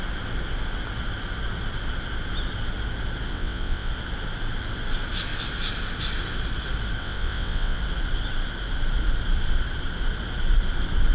新屋天后宮, Taoyuan City - in the square of the temple
Late at night in the square of the temple, traffic sound, Insects, Frogs, Binaural recordings, Sony PCM D100+ Soundman OKM II